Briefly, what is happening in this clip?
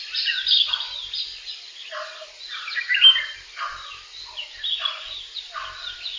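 A dense chorus of birds calling, many short chirps and chattering notes overlapping.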